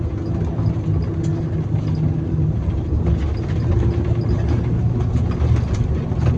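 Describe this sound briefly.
Bus engine running steadily while driving, heard from the driver's cab, with road rumble and occasional light clicks and rattles.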